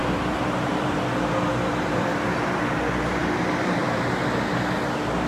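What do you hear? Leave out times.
Steady whir of electric pedestal fans, with a faint constant hum running underneath.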